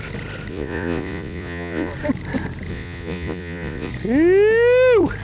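A Johnny Morris Signature Series spinning reel works under the load of a hooked lake trout, giving a steady mechanical whir with ratchet-like clicking. About four and a half seconds in, a person lets out a loud, drawn-out vocal call that rises and then falls in pitch over about a second.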